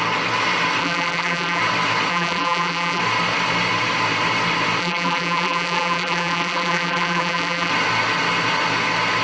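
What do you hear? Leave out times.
Home-built mini CNC lathe running a test program with no tool or workpiece.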